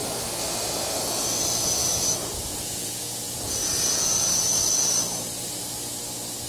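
Bench grinder wire wheel spinning, twice pressed against the steel head of a rusty Estwing hammer to strip the rust. Each contact gives a louder, high scraping hiss, the first about a second long and the second about a second and a half. Near the end the wheel spins free.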